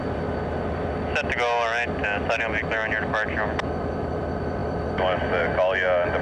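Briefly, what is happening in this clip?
Diesel freight locomotives idling at a standstill, a loud, steady engine drone.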